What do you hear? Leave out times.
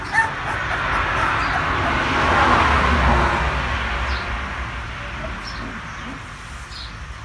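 Puppies whimpering and crying.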